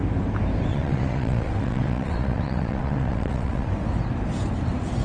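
Outdoor ambience: a steady low rumble with a few faint bird chirps, and a single sharp click about three seconds in.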